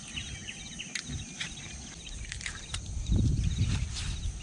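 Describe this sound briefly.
Outdoor pond ambience: insects chirping in a quick repeating pulse and a brief bird whistle over a low rumble.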